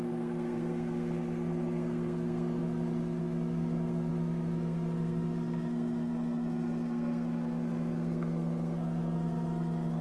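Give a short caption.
RAF 2000 GTX SE gyroplane's engine and pusher propeller running steadily in cruise, heard from inside the cockpit.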